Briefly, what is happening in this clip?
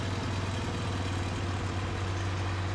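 Farm tractor engine running steadily at a constant speed, with a strong low hum and no change in pitch.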